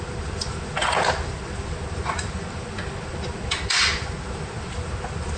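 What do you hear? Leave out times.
Hard plastic clicks and knocks of 3D-printed skull parts being handled and fitted together.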